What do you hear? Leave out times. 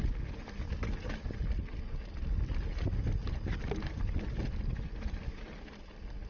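Mountain bike riding fast over rocky dirt singletrack: heavy wind buffeting on the microphone, with tyres rolling over rock and many small rattles and knocks from the bike over bumps.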